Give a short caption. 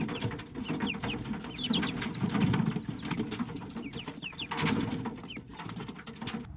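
Coturnix quail in a wire-floored hutch: short rising chirps and calls, with clicks and scratches of feet on the wire mesh, from a male in a mating frenzy just after the hens were put in with him.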